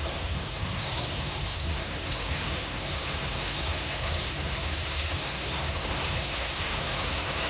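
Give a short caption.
Chicken spring rolls deep-frying in hot oil, a steady sizzling hiss of bubbling oil.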